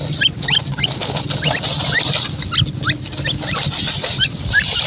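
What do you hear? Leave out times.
Young grey francolins giving many short, soft peeps and chirps while scratching and dust-bathing in dry sand, with bursts of sandy rustling.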